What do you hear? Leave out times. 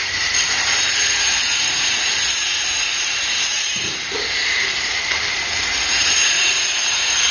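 Hand-held angle grinder cutting red ceramic floor tiles: a loud, steady, high grinding hiss as the disc runs through the tile.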